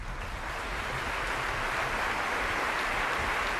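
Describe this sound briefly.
Audience applause in a theatre.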